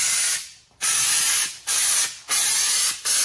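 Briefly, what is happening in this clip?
Compressed-air spray gun spraying water-based Lizard Skin sound-deadening coating onto a car's underbody.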